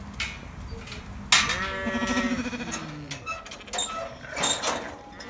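A sheep bleats once, a long wavering bleat starting about one and a half seconds in and lasting over a second, with a few sharp knocks around it.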